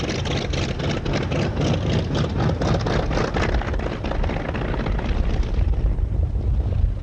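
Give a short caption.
Douglas A-1 Skyraider's 18-cylinder Wright R-3350 radial engine running at low power while the aircraft sits and taxis: a steady, deep, even drone.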